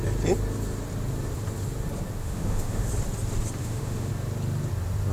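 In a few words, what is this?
road traffic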